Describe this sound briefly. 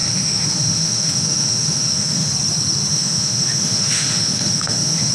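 Steady high-pitched trilling of a cricket chorus over a low, even background rumble.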